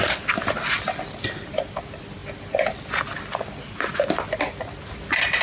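Scattered light clicks and small knocks from the tin parts of a Hoover moth-killing attachment being handled, with quiet stretches between and a few louder clicks near the end.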